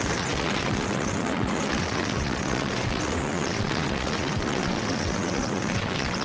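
Heavy wind buffeting a camera-mounted microphone carried by a speed skier at high speed: a steady rushing noise with a low, fluttering rumble.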